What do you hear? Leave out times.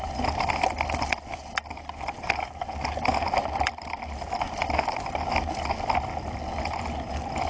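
Steady rushing wind noise on the microphone with a heavy low rumble, overlaid by continual small rattles and knocks as the camera travels along a rough dirt trail.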